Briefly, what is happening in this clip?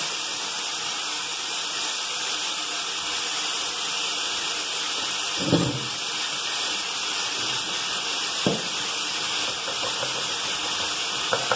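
Scattered light knocks and clinks of kitchen handling around a plastic board and dishes.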